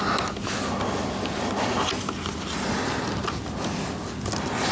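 Hands tucking a motorcycle's wiring and fuse blocks into place in the frame: light rustling of cables with a few sharp clicks.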